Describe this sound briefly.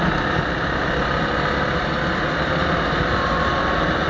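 Go-kart engine running at speed, heard on board, its pitch rising and falling slowly in long glides, over a constant rush of noise.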